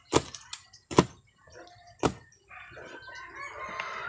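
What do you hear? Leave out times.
Kitchen knife chopping garlic cloves on a plastic cutting board: about nine sharp knocks at an uneven pace.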